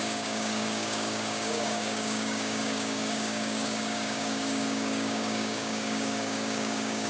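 Boat engine running at a steady, even pitch, with a constant hiss over it.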